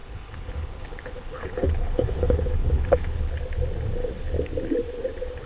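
Muffled underwater rush and rumble of water against a speargun-mounted camera as a spearfisherman dives, with a few faint clicks. The low rumble grows stronger about two seconds in.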